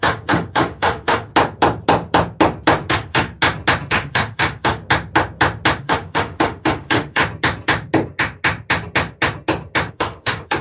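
Hammer riveting the sheer strakes of a wooden dory: a long run of rapid, even blows, about four a second.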